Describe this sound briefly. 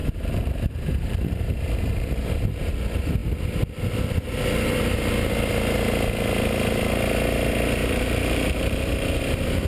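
Motorcycle engine running while riding, heard up close from a camera mounted on the bike, over a steady low rumble. Its pitch rises and falls a few times as the throttle is worked.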